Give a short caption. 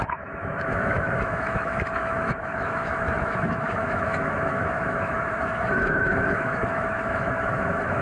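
Muffled underwater noise picked up by a submerged camera: a steady rumble and hiss with a constant hum, with no change through the stretch.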